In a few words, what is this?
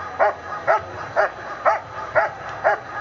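dog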